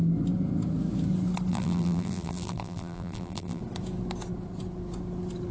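Low-speed car cabin noise: a steady low hum with scattered light ticks, about two a second.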